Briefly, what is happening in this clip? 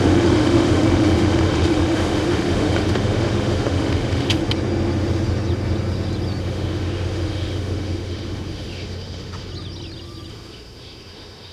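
Military vehicle's engine running with a steady, pulsing low drone.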